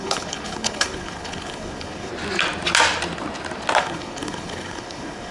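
Clear plastic router bit case being opened and handled with gloved hands: a handful of sharp plastic clicks and knocks, the loudest pair about two and a half seconds in, as the router bit is taken out of its case.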